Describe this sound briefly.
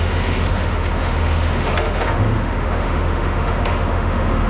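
Diesel engine of a Rottne H20 forestry machine running steadily, a constant low hum.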